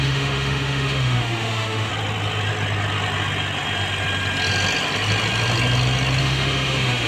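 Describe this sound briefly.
Diesel farm tractor engines working hard as they pull heavily loaded sugarcane trailers through mud.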